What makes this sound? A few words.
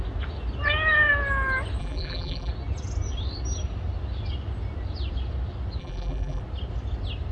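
cat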